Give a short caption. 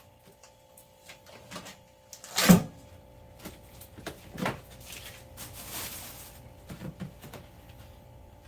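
Kitchen handling noises.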